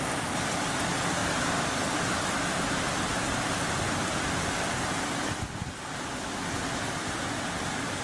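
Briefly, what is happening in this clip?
Heavy rain falling steadily, an even hiss of downpour.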